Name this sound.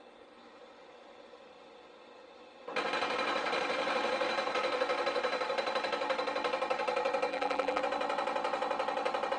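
milling machine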